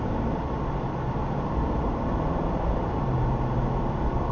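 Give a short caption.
Steady road and engine noise inside a moving car's cabin, with a low engine hum underneath.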